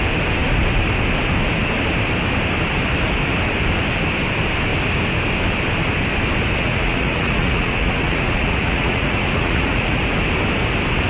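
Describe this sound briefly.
Waterfall pouring down a rock face and crashing into its pool, a loud, steady rush of water.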